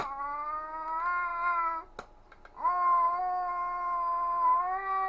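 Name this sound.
baby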